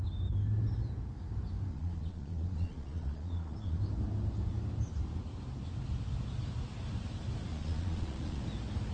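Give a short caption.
Slow breathing through one nostril.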